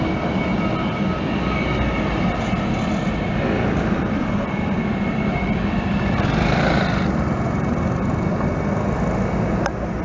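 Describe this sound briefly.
Translohr rubber-tyred trams rolling past with a steady electric hum, over city traffic noise.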